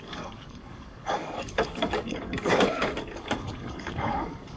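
Irregular clatter of knocks, scrapes and rattles from crabbing gear being handled, with the loudest bursts around the middle.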